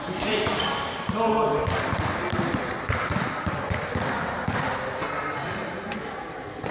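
Several basketballs being dribbled on an indoor court floor: irregular, overlapping bounces in a large hall.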